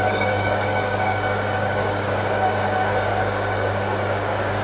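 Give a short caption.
Metal lathe running steadily under a turning cut, an insert tool taking about 1.2 mm off the diameter of a round metal workpiece each pass: a steady hum with a few steady higher tones over the noise of the cut.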